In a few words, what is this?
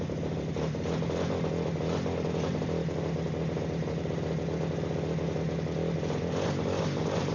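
dirt bike engine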